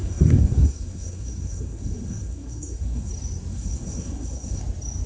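Cricket chirping steadily in short, even, high-pitched pulses, about three a second, over a low outdoor rumble. A brief low thump sounds about half a second in.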